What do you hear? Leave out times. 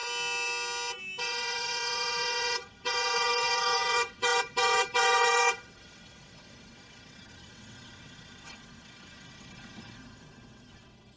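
Car horn honking in a string of short toots and long blasts, two notes sounding together.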